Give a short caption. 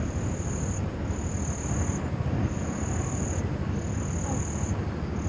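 Crickets trilling.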